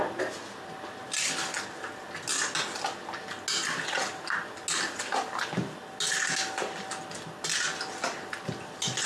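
A spatula scraping and knocking against a stainless steel mixing bowl as cream is stirred through chopped fruit, in irregular strokes about once or twice a second.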